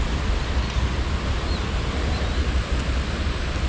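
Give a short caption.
Steady wind noise: wind buffeting the microphone with a low rumble, over a hiss of wind through the grass and leaves.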